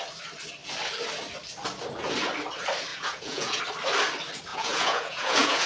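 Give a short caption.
Clothes being rinsed by hand in a large tub of water: irregular splashing and sloshing as garments are lifted out, dunked and swished.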